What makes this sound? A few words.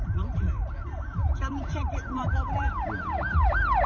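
siren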